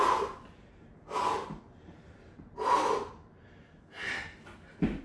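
A man breathing hard from burpee exertion: four heavy breaths about a second and a half apart, then a short dull thump near the end as he drops onto the rubber floor mat.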